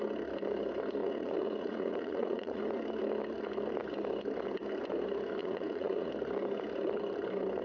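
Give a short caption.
Steady rush of wind and road noise on a bicycle-mounted camera's microphone as the bike rolls along pavement.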